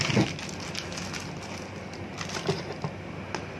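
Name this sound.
plastic bag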